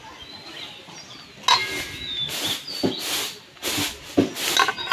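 Hands working through ripe jujubes in a stainless steel bowl, pulling off their stems: a run of short rustling rubs as the fruit is handled, with two sharp clinks of fruit against the steel, about one and a half and four and a half seconds in, the second one the loudest.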